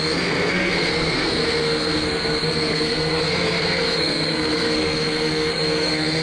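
Syma X5C quadcopter's small electric motors and propellers running, a loud, steady multi-toned whine picked up by its own onboard camera. The pitch wavers and dips briefly near the end as the motor speeds change, then settles again.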